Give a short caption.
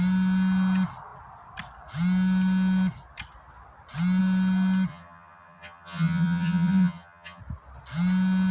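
A low electric buzz pulsing on and off at an even pace.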